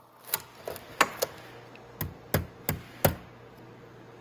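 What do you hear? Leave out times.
A hammer tapping a steel pin through the side plates of a motorcycle roller chain held on a bench vise. It makes about a dozen sharp metallic taps in three quick runs.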